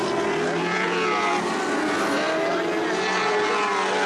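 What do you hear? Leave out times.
Several Lightning Sprint cars' engines racing together on a dirt oval, each revving up and down through the turn so that several high engine notes overlap and rise and fall.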